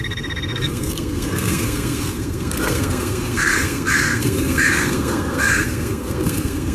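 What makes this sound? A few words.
bird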